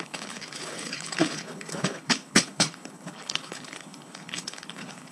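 Plastic bags of model truck kit parts crinkling and rustling as they are handled, with a few sharp crackles about one and a half to two and a half seconds in.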